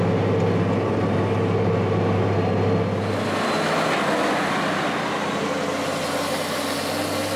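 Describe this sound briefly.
AGCO White 6175 tractor's Cummins 505-cubic-inch diesel pulling a round baler, a steady low drone heard inside the cab.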